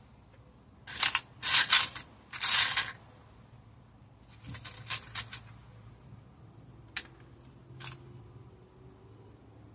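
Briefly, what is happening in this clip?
Clear plastic compartment organizer boxes of small gems and embellishments being handled: bursts of rattling and clicking as the boxes are moved and rummaged through, growing sparser.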